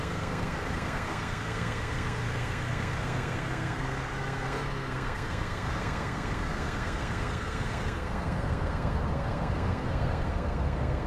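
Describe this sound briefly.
Nissan Navara NP300 2.3-litre turbo diesel accelerating hard from a standing start, its engine note climbing and dropping back at the gear changes, over steady road and mud-tyre noise.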